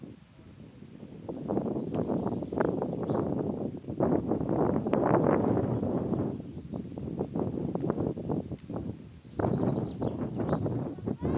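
Wind buffeting the microphone: a loud, fluttering rumble that builds over the first two seconds and dips briefly about nine and a half seconds in.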